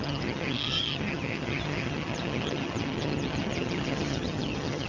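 Great horned owl chick giving a short, harsh rasping call in the nest about a second in, followed by a quick run of thin, high chirps from a small bird over steady outdoor background noise.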